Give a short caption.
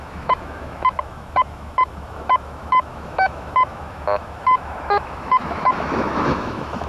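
Quest Q40 metal detector sounding its target tone.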